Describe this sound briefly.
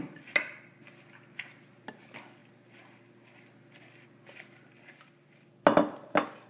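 Metal spoon stirring a thick chickpea-flour batter of onions and herbs in a glass bowl, clinking and scraping against the glass in scattered sharp knocks.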